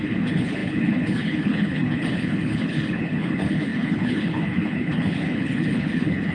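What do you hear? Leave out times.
Steady roar of a commercial wok burner under a wok of oil at a full boil, deep-frying whole crabs, with a steady high whine running underneath.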